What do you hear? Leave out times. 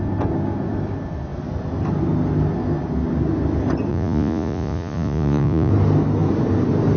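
Brine injector machine running while it injects whole chickens: a steady mechanical hum of the motor and brine pump, with faint clicks from the needle head working.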